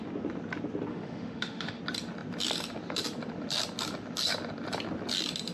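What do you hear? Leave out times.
Ratchet socket wrench clicking in quick runs of short, sharp clicks as it turns bolts in by hand.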